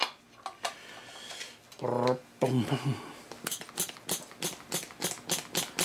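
Hand-held pressure pump being worked in quick strokes, clicking steadily about four or five times a second, as it pressurizes an outboard lower-unit gearcase to around 10–12 psi for a seal leak test. A man's short wordless hum comes about a third of the way in.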